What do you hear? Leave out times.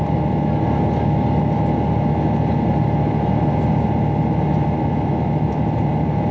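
Boeing 777-300ER's GE90-115B turbofan engines heard from inside the cabin beside the engine during the climb: a steady low rumble with a constant high hum running through it.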